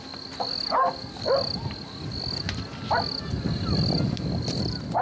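Field ambience: an insect, cricket-like, chirping in an even rhythm of about two high chirps a second, with a few short swooping animal calls over it.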